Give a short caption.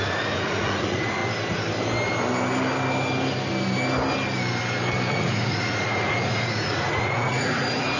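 Shark DuoClean Powered Lift-Away upright vacuum cleaner running steadily, its powered brush head being pushed over carpeted stair treads. A constant motor whine drifts slightly up and down in pitch as the head moves.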